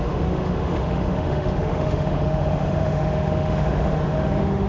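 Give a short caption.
Scania L94UB bus heard from inside the saloon: the rear-mounted nine-litre five-cylinder diesel drones steadily under road noise.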